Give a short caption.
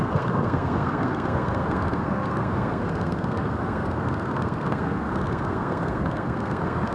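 A vehicle driving on a dirt road.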